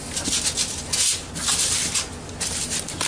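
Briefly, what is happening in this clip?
Sandpaper rubbed by hand over an old wooden hand-saw handle, taking off the old finish and paint. A few scattered strokes and light knocks from handling come first.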